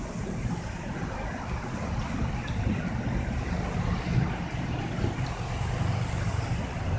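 Steady low rumble of road traffic, with wind blowing on the microphone.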